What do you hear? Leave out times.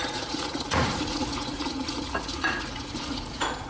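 Water running at a kitchen sink while dishes are washed, with plates and crockery clinking several times.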